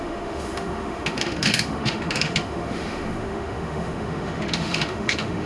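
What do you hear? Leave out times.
Drawing pencils clicking and rattling against one another as they are handled, in scattered clicks and two short rustling spells, over a steady low hum.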